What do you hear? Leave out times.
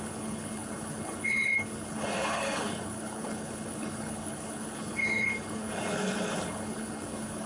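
Mitutoyo BHN706 CNC coordinate measuring machine running a probing cycle.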